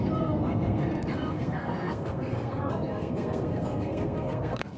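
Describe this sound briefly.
Steady road noise inside a moving car's cabin.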